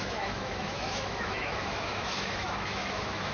budapest, blaha lujza tér, supermarket
inside an hungarian, german supermarket, crowded with trolleys passing bye
international city scapes and social ambiences